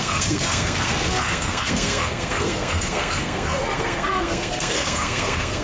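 Pug making short, thin whining sounds while scrambling after a laser dot, with scattered light clicks of its claws on a hardwood floor.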